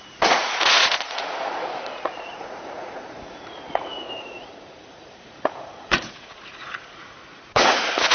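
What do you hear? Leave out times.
Aerial consumer fireworks going off.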